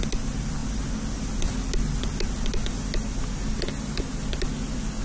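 A stylus tapping and clicking on a tablet screen while handwriting, a sharp click every fraction of a second at an uneven pace, over a steady low hum.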